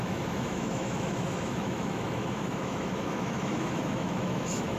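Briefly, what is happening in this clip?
Steady low rumble and hiss inside a car's cabin while it is being driven.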